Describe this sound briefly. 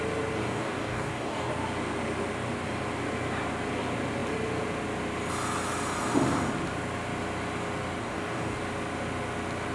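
An R160 New York City subway train standing at the platform.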